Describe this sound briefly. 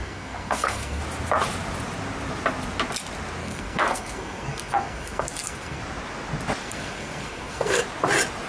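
Scattered light knocks and clinks of food and kitchen items being handled on a wooden table, a dozen or so separate taps with no steady rhythm.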